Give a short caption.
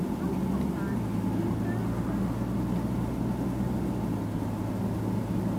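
Car engine hum and road noise heard inside the cabin while driving.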